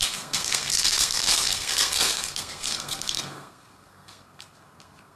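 Foil wrapper of an Upper Deck Series 2 hockey card pack crinkling as it is torn open, a dense crackle lasting about three and a half seconds. A few faint ticks follow as the cards are handled.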